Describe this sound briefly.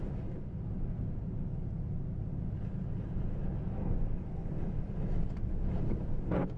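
Strong storm wind buffeting the microphone: a loud, steady low rumble.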